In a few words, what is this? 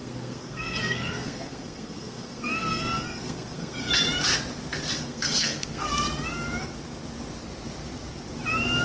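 cat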